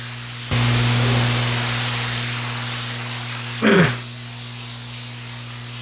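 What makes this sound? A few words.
throat clearing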